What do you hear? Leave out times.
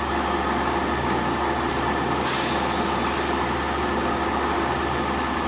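Waste plastic film grinding and pelleting machine (film agglomerator) running steadily while its rotor mills clean waste film fed in from the top, a steady mechanical hum with a strong low tone.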